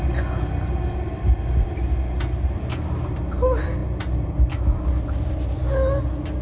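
A low, steady rumbling drone, with two brief high squeaks about three and a half and five and a half seconds in.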